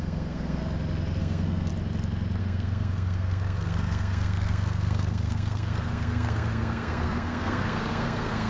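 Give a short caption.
Heavy diesel lorries, tractor units hauling low-loader trailers loaded with truck cabs, driving slowly past one after another.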